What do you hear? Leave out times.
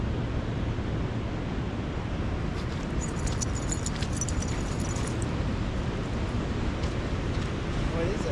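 Steady rushing of a shallow river running over rocks and rapids, with a low rumble that swells and eases several times.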